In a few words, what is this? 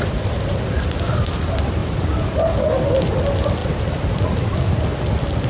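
campfire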